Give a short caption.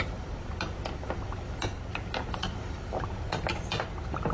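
Small glass bottles clinking and knocking against each other and the steel saucepan as they boil in water and are pushed about with a wooden spoon: irregular sharp ticks, a dozen or more, some close together.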